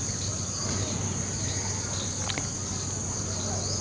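Crickets chirring steadily at a high pitch, with a faint low hum underneath.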